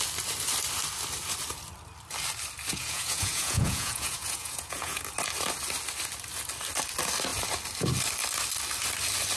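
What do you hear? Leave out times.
Packing material crinkling and rustling as it is handled.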